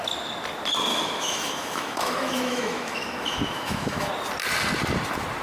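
Tennis ball strikes and bounces on a hard court, with short sneaker squeaks. The loudest is a sharp racket hit about four and a half seconds in.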